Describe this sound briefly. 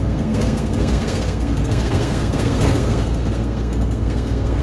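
Mercedes-Benz Citaro single-deck bus heard from inside the saloon.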